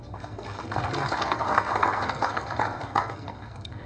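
Audience applause, building about a second in and dying away near the end, fairly faint under the hall's room tone.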